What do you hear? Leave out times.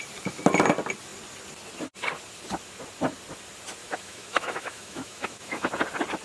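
Irregular clinks, knocks and scrapes of hand tools and metal parts as a rusty old generator is taken apart, over a steady hiss.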